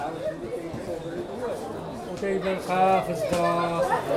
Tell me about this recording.
seems I had to make the quite common experience of getting lost in the Medina of Marrakech. then the sun went down and the battery of my phone too, no gps and maps to navigate. it took a while, with mixed feelings.